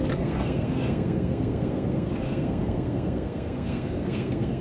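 Strong wind blowing across the microphone, a steady low noise, with faint light splashes of water against the boat's hull.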